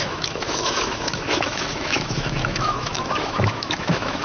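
Crispy deep-fried onion-and-egg fritters being broken apart by hand and chewed by several people: an irregular scatter of small sharp crackles and clicks.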